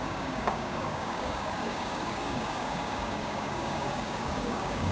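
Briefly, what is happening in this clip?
Hair dryer running steadily.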